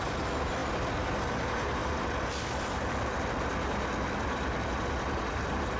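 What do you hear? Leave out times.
Semi-truck diesel engine idling, a steady drone.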